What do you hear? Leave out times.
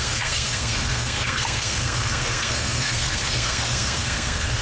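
Bathroom sink tap running steadily.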